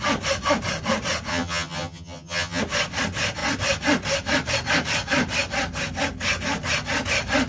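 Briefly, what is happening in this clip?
A Silky Pocketboy 170 folding pull saw cutting through a wooden block in fast, even back-and-forth strokes, the teeth rasping through the wood.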